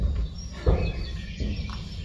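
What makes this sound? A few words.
footsteps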